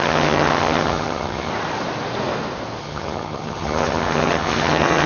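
Ocean surf washing over a rocky shore, a steady rush that swells louder near the end.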